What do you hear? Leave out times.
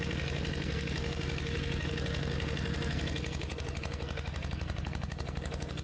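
Small diesel engine driving an irrigation water pump, running steadily.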